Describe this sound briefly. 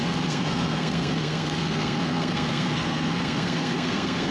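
Steady engine drone from the Bell 4206D tractor pulling a Soilmax stealth tile plow through the ground, laying drainage tile under load. Two steady low tones over a broad hiss, with no change in pitch or level.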